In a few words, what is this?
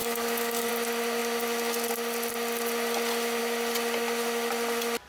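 adhesive tape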